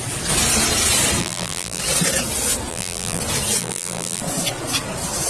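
A small hand tool scraping and smoothing wet cement, faint rasping strokes, with two sharp clicks, the louder one about two seconds in.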